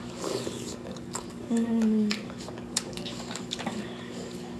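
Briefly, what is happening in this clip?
Close-up eating sounds of shellfish being chewed.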